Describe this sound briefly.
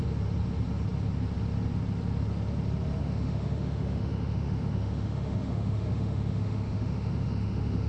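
Caterpillar C13 ACERT inline-six diesel engine of a 2009 NABI 40-SFW transit bus, heard from inside the bus cabin, idling with a steady low drone. The pitch stays level with no revving.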